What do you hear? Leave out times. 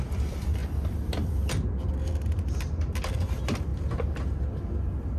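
Fold-out tray table of a Shinkansen Gran Class seat being pulled from its armrest compartment, unfolded and slid back in: a series of sharp plastic clicks and knocks. Under them runs the steady low rumble of the moving train.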